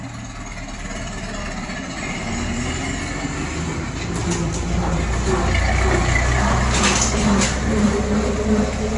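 Small narrow-gauge diesel locomotive running past close by, its engine note and low rumble growing louder over the first half as it draws level. There are a couple of sharp knocks midway.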